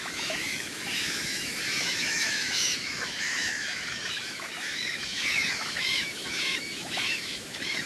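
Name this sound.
goose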